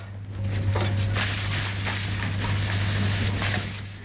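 Paper kitchen towel rubbing a non-stick frying pan dry: a rough wiping rustle in uneven strokes.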